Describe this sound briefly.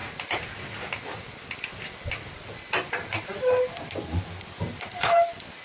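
Kindling being loaded into the firebox of a cast-iron Ulabrand wood stove: irregular wooden knocks and clatter.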